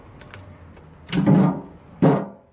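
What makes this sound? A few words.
log splitter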